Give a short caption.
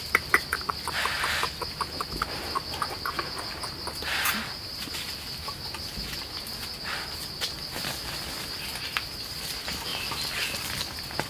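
Forest insects keep up a steady high-pitched drone.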